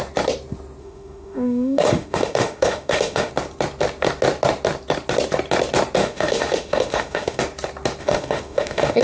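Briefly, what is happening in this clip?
Fork beating eggs in a plastic container: rapid, even ticks of the fork against the container's sides.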